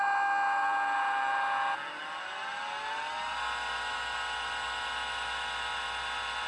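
An old MFM hard drive powered on: a steady tone for about two seconds, then the spindle motor's whine rising in pitch as the platters spin up. It settles into a steady whine about three and a half seconds in, a spin-up that sounds more normal than the previous try.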